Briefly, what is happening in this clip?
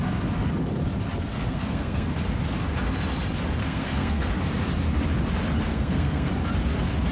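Freight train of hooded wagons, with a blue electric locomotive, passing close by: a steady rumble and clickety-clack of steel wheels on the rails over a low hum.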